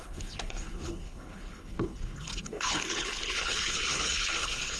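Water pouring from a clear plastic jug in a steady stream, starting suddenly about three seconds in. A single sharp knock of the plastic comes just before it.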